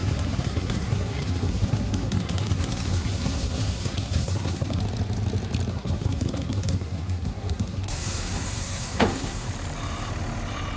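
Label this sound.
motorcycle engine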